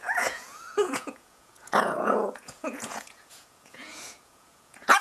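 Puppy growling and yapping in short bursts while play-biting.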